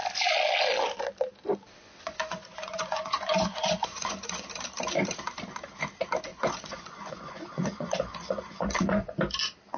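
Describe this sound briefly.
Making custard cream: a wire whisk beating egg yolks and sugar in a glass bowl, in bursts of rattling strokes, with liquid sloshing and pouring.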